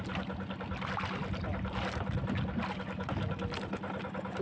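A fishing boat's onboard motor humming steadily, with water washing against the hull and a few small knocks and splashes as a hand line is worked over the gunwale.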